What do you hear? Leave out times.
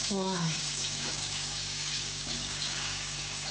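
Steady sizzling of food frying in a pan.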